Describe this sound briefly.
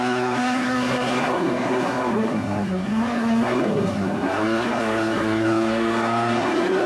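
Fiat 126p race car's air-cooled two-cylinder engine held at high revs under load, heard from inside the cabin.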